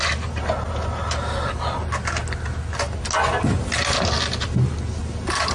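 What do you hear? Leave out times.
Loose coins clinking and scraping on a counter as they are counted out by hand, in irregular clicks and rattles.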